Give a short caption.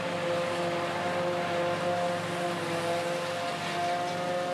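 A Farmall 806 tractor and a Sperry-New Holland 1880 Crop-Cruiser forage harvester running side by side, a steady machinery drone with a constant whine, as the harvester blows chopped corn silage into the tractor's wagon.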